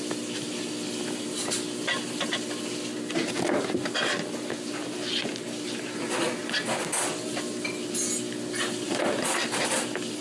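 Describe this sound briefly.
Kitchen knife cutting the ends off green beans on a plastic cutting board: irregular sharp knocks and clicks.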